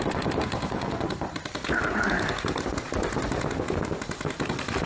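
Paintball markers firing in rapid, continuous streams of sharp pops.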